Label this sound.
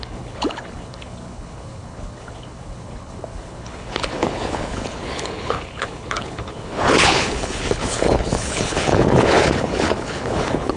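fish splashing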